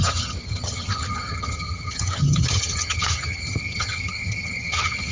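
Rustling and clicking handling noise from a phone carried along while filming, with a low thump about two seconds in and a sharp click soon after, over a steady high-pitched background drone.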